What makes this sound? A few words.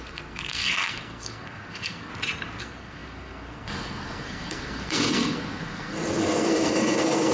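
drill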